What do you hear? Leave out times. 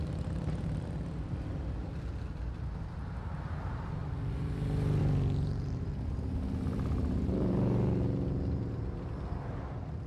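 Heavy motorcycle traffic: many motorcycle engines running in a steady low drone, with single bikes revving or passing by several times, their pitch rising and falling.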